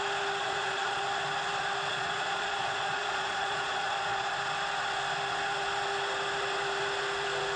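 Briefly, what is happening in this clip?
Two-spindle CNC wood lathe running, its knives cutting the spinning wooden blanks: a steady motor whine over a constant rush of cutting noise.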